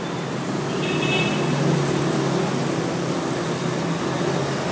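Steady traffic noise of a busy street, with the hum of passing vehicles' engines and a brief high tone about a second in.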